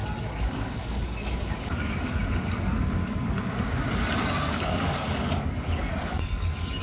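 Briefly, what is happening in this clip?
Traxxas TRX-4 Bronco RC crawler's electric motor and gears whirring as it crawls, over a steady low rumble.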